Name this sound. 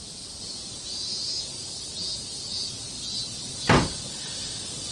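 insect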